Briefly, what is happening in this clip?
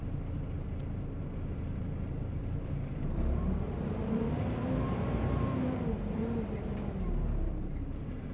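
Volvo B7TL double-decker bus heard from the upper deck while driving: the engine and drivetrain whine rises and falls as it accelerates through the gears and slows again.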